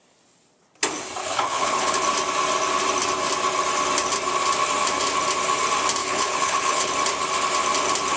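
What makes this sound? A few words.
band saw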